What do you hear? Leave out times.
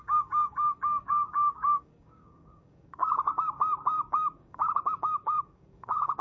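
Zebra dove (perkutut) cooing: bouts of rapid, evenly spaced staccato notes, repeated several times, with shorter, softer broken phrases between the longer runs.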